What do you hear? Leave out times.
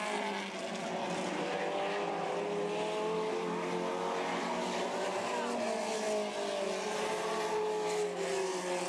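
A pack of Pro Stock race cars running laps on a dirt oval, several engines at once, their notes rising along the straights and falling as the drivers lift for the turns, over and over.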